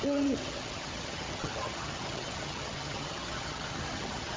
Soundscapes > Nature
Great horn owls and barn owl and Ruru, clear owls 08/15/2022
Great horn owls and barn owl and Ruru, clear owls